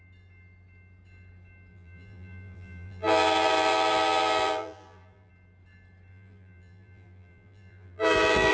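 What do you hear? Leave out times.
Diesel locomotive's multi-tone air horn sounding four separate blasts, the last the longest, over the low drone of the approaching engine. The blasts are the warning for the road crossing it is nearing.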